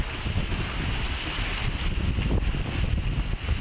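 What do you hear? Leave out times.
Typhoon wind buffeting the microphone in gusts over the steady rush of storm-driven waves on a rough sea.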